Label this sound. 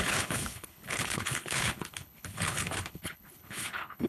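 paper bag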